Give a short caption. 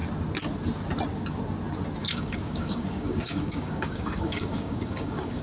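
Close-miked chewing and wet mouth noises of people eating rice and boiled pork with their hands, with many short, scattered clicks, over a faint steady low hum.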